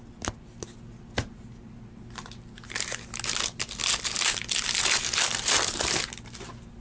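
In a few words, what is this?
foil wrapper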